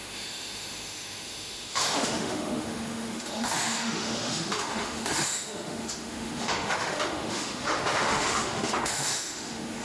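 Thin laser-cut sheet-metal parts, barbecue grill grates and panels, being pulled by hand out of the cut steel sheet, clanking and clinking against the sheet and the machine's slatted bed in irregular bursts from about one and a half seconds in. Before that, a steady hiss.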